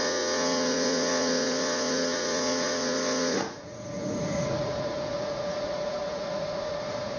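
HTP ProPulse 200 pulse MIG brazing arc laying silicon bronze wire under argon: a steady pitched buzz that cuts off suddenly about three and a half seconds in as the arc stops. A fainter steady hum with one thin high tone remains afterwards.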